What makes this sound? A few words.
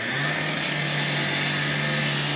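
power tool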